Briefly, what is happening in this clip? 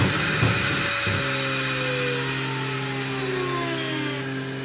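A high-speed 3D printer running, with its stepper motors whining in wavering, shifting pitches over a steady fan hiss.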